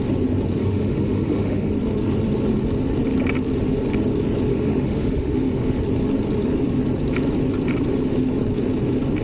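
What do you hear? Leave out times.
Steady low rumble of wind buffeting the camera's microphone and tyres rolling on pavement while riding a bicycle, with a few faint ticks.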